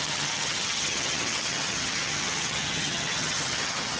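Road vehicles driving past through standing water on a rain-flooded road: a steady hiss of tyres on the wet surface, with engine sound underneath.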